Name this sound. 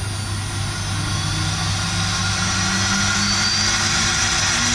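CNC router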